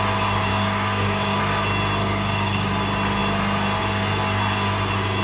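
Hoover Dynamic washing machine giving a steady, even hum with the drum not yet spinning, in the lead-up to its second spin.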